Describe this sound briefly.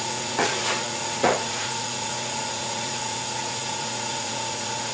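Steady electrical hum.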